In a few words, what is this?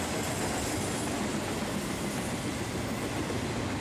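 freight train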